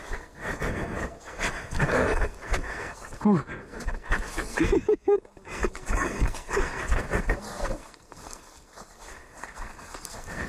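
Footsteps of several people walking down a dirt forest trail strewn with dry leaves and twigs, in an irregular run of steps and rustles. Short vocal sounds come about halfway through, and the steps grow quieter near the end.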